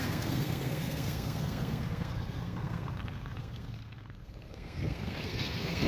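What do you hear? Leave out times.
Toyota Land Cruiser running beside the camera.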